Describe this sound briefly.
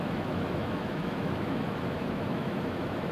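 Steady rushing noise on an Airbus A380 flight deck on short final approach: air streaming past the cockpit at approach speed.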